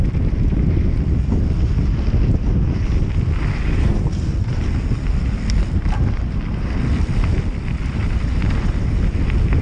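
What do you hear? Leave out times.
Wind buffeting the microphone of a helmet-mounted camera on a mountain bike riding fast down a dirt trail, with the rumble of the tyres on the dirt. Brief louder rough patches rise a few times.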